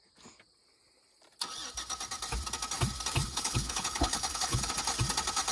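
Chevy Equinox engine being cranked by its starter, starting suddenly about one and a half seconds in: a fast rattling whir with a heavy thump roughly every half second. The engine turns over without catching, its oil replaced with Coca-Cola.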